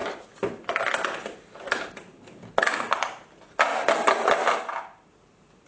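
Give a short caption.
A coin rolling and rattling along the spiral track of a cardboard coin box as the box is tilted back and forth, in several short runs with a few sharp clicks.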